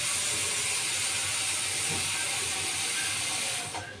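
Kitchen tap running water into the sink, a steady rush that stops about four seconds in.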